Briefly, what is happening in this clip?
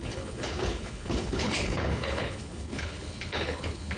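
Household handling noises.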